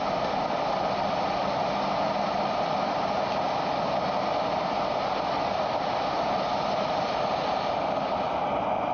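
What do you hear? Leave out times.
A steady mechanical drone with a hissing rush over it.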